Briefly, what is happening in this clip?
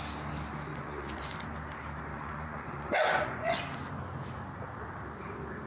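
A dog barking.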